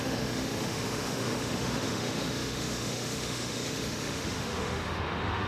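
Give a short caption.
Volvo EC290B LC tracked excavator's diesel engine running steadily, with the rumble and hiss of the machine at work.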